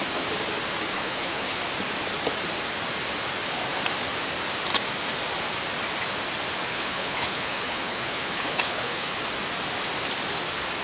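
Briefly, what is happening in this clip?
Steady, even hiss on an outdoor nest-camera microphone, broken by a few brief sharp clicks and snaps scattered through.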